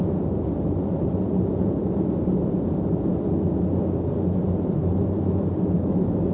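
A steady low hum over an even rumble, with one short rising chirp near the end.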